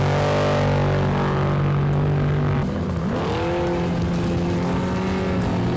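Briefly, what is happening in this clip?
Off-road race truck engine revving hard under full acceleration.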